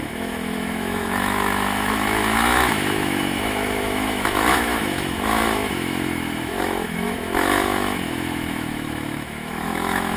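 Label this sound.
ATV engine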